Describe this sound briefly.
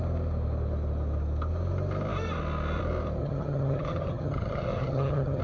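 Rock crawler buggy's Ecotec engine running steadily as the buggy crawls, its low note wandering slightly with the throttle.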